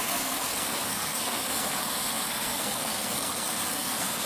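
Water of a small cascade in a rocky stream rushing and splashing over boulders close by, steady and unbroken.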